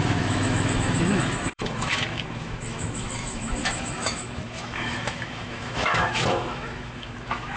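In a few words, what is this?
engine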